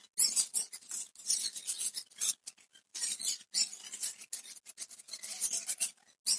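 Putty knife scraping crack seal paste along a crack in a plaster wall, pressing it in: a run of faint, short, hissing scrapes with brief pauses between strokes.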